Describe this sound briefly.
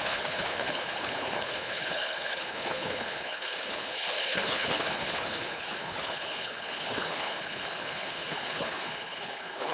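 Sur Ron electric dirt bike's motor whining as it rides along.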